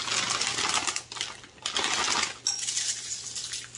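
Frozen diced onion pieces clicking and pattering as they are dropped by hand into a slow cooker, with the bag rustling as a hand reaches in. One sharper click about two-thirds of the way through.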